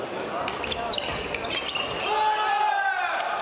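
A badminton doubles rally on an indoor court: sharp racket hits on the shuttlecock and shoe squeaks on the court floor, then players' voices near the end as the point is won.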